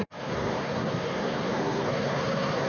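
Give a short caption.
Steady rushing of the swollen, flooding Guadalquivir river, fast water pouring past the banks and an old river mill.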